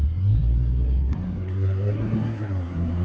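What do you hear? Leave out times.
A 4x4 cab-over truck's engine labouring in low gear through mud, the revs rising and falling unevenly.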